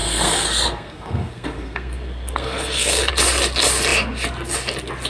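A man slurping and chewing a mouthful of fried noodles (chow), with a dense run of short wet sounds from about two and a half to four and a half seconds in.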